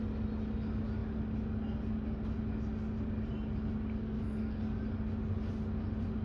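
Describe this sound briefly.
Solaris Urbino 12 IV city bus running with a steady, unchanging engine drone and hum, with a few faint clicks and knocks over it.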